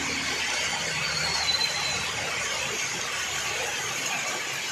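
Heavy rain pouring onto a road, a steady hiss. In the first couple of seconds a three-wheeled auto-rickshaw drives past through the wet with its engine running, and a brief faint high squeal sounds about one and a half seconds in.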